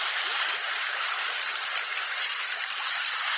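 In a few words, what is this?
running water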